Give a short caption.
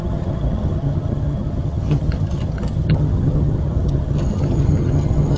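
Car engine and tyre noise heard from inside the cabin while driving: a steady low rumble, with a few faint ticks.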